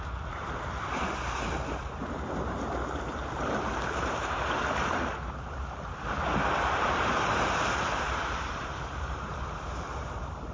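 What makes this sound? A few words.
waves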